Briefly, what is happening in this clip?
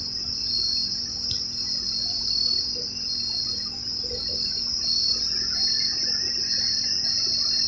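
Crickets chirping steadily in a high, evenly pulsing trill.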